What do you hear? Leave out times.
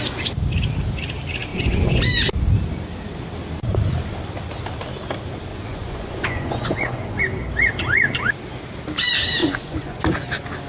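Wild birds calling: scattered short chirps and a few quick runs of notes, quiet in between.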